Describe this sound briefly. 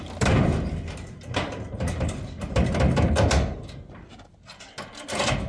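Irregular knocks and clatters.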